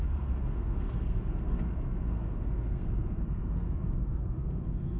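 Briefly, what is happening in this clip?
Car driving, a steady low rumble of engine and road noise as picked up by a dashcam.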